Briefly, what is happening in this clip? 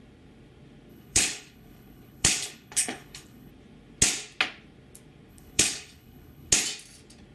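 WE Knight Hawk full-metal 1911 gas blowback airsoft pistol firing on green gas.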